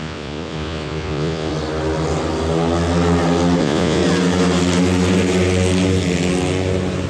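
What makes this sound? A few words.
speedway bike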